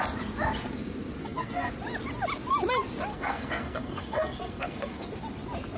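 German shepherd puppies yipping and whining: a quick run of short, high, squeaky calls, loudest about two and a half seconds in.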